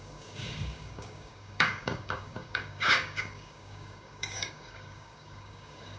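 Metal knife and cake server clinking and scraping against a serving plate as a slice of chocolate cake is cut and lifted out: a quick run of sharp clinks and scrapes about two seconds in, then one more clink near the middle.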